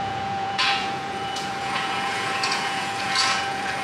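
A steel flat bar knocks down onto a roller stand about a second in, then scrapes and clanks as it is slid along the roller, over a steady high whine.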